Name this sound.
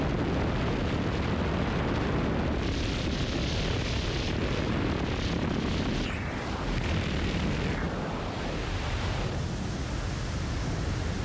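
wind noise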